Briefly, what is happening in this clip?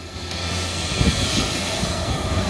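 Kubota DC70G tracked combine harvester cutting rice, its diesel engine and threshing machinery running with a steady hum.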